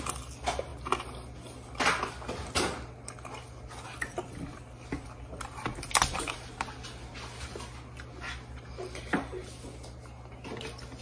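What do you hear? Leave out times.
A person chewing a mouthful of fries in brown gravy with bacon and melted mozzarella close to the microphone, with irregular, uneven chewing clicks. A steady low hum sits underneath.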